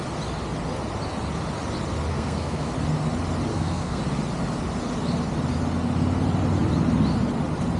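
Low rumble of traffic, swelling in the middle as a heavier vehicle goes by and then easing off.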